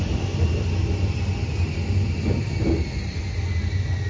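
Ex-Tokyu 8500-series electric commuter train running, heard from inside the cab: a steady low hum with a faint high motor whine gliding slowly downward, and a couple of wheel knocks over rail joints about two and a half and three seconds in.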